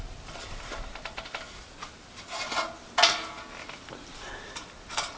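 Thin steel trim being bent and folded over by gloved hands: light crinkling and clicking of the sheet metal, with one sharper snap about three seconds in.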